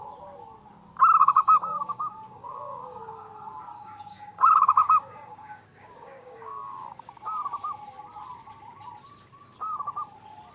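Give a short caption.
Zebra doves (perkutut) cooing.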